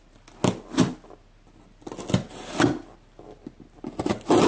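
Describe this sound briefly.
Cardboard shipping box being opened by hand: a series of about seven short, sharp rips and scrapes of tape and cardboard.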